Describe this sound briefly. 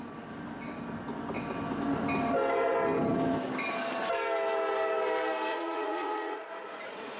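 Amtrak Piedmont diesel locomotive passing close by with its horn sounding.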